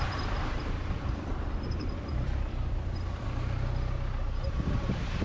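Off-road SUV's engine running as it drives slowly over a muddy, stony dirt track, a steady low rumble that gets a little louder about halfway through.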